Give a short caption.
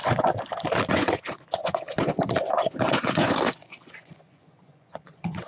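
Product packaging being opened and handled by hand: plastic wrap crinkling.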